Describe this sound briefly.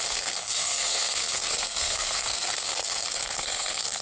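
Fish roe, seasoned with salt and turmeric, frying in hot mustard oil in an iron kadhai: a loud, steady sizzle broken by a few sharp crackles and pops.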